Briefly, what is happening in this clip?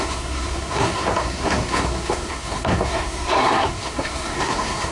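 Hand-stitching leather: quiet rustling and small clicks of needles and thread being worked through a leather scabbard.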